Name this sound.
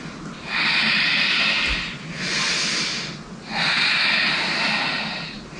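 breathing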